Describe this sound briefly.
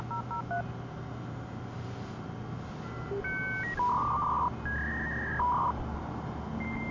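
Dial-up modem connecting over a phone line.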